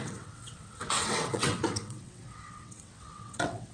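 Thick prawn masala being pressed and spread by hand across the base of a cooking pot: a few sharp clicks and knocks with a short scraping rub about half a second in.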